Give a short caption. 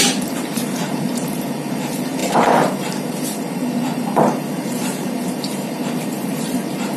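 Sharp clinks of ceramic tableware knocked on the table.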